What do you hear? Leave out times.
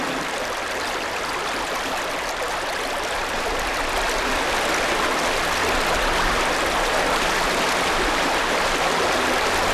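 Steady rush of a shallow creek flowing over rocks.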